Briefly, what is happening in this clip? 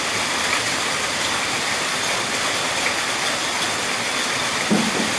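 Steady rain falling hard, an even rushing hiss throughout.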